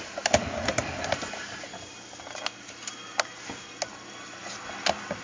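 Irregular sharp clicks and taps over a low background hiss, with a short cluster of knocks and rustling about half a second in.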